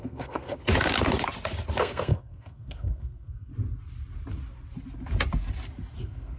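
A sharp knock, then about a second and a half of loud rustling, followed by fainter scattered knocks and shuffling.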